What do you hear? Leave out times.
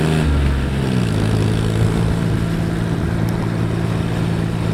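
Diesel motorcycle engine running on the move.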